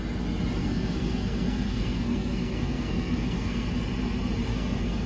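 Steady low mechanical hum and rumble, unchanging throughout.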